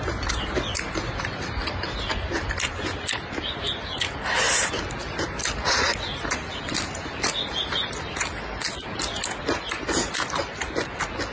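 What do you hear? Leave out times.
A person eating close to the microphone: a steady run of wet chewing and sharp lip smacks and clicks.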